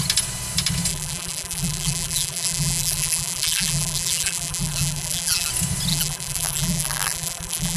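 A low steady hum with a few faint, scattered clicks and light taps, the clearest about three seconds in and again near the end.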